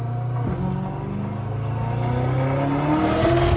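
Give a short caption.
Twin-turbocharged V8 of a mid-engine C8 Corvette heard from inside the cabin under hard acceleration.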